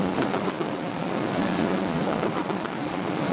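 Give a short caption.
Die cutting machine running: a steady, loud mechanical clatter and hum.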